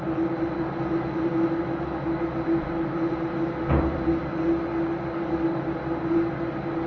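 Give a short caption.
Steady hum of a kitchen appliance's electric motor, one strong drone over a noise haze, with a single sharp click late on.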